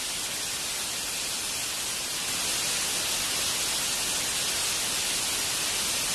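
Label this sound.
hiss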